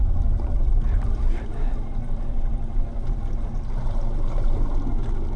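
Small boat at sea: a steady low rumble with water gently sloshing against the hull.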